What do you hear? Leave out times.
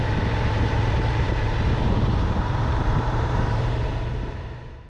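Motorcycle engine running at a steady speed while riding, a low hum under road and wind noise.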